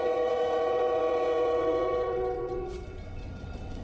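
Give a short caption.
Federal Signal mechanical railroad-crossing bell ringing continuously.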